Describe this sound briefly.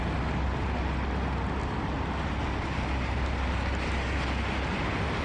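Steady road traffic noise: a continuous wash of passing cars and engines.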